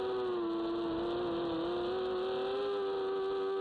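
FPV quadcopter's electric motors and propellers whining, loud as heard from the drone's own camera. The pitch sags about half a second in and climbs back a couple of seconds later as the motor speed changes.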